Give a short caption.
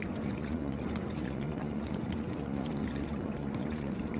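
GE dishwasher running mid-cycle: water spraying and splashing steadily inside the tub, with a faint steady hum underneath.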